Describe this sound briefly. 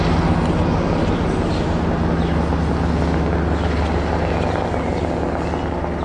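Sikorsky UH-60M Black Hawk twin-engine helicopter flying overhead, its main rotor chopping over the turbine noise. The sound is steady.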